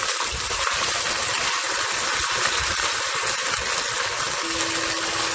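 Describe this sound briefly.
Thin slices of marinated beef sizzling in hot oil in a wok, a steady frying hiss, while chopsticks stir and spread the slices as the meat is seared just until it changes colour.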